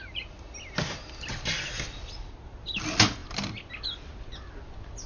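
Corona typewriter typing: a handful of sharp key strikes and mechanism clacks, with one longer rattle about two seconds in.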